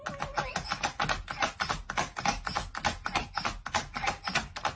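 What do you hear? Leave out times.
A dog's whine tailing off.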